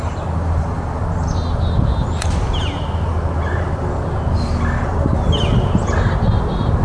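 A golf club strikes the ball once on a tee shot, a sharp crack about two and a half seconds in. Birds chirp and trill repeatedly around it.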